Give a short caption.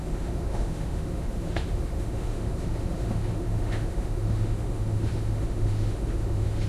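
Steady low rumble with scattered light clicks and soft crunches of footsteps on a gritty, debris-strewn concrete floor inside an empty building.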